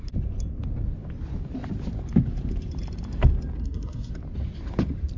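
Low wind rumble and handling noise on the microphone, with three sharp knocks spread through the middle and end.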